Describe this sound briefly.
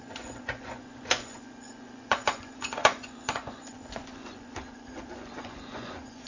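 Scattered clicks and knocks of hands handling the metal case of a Panasonic CD player.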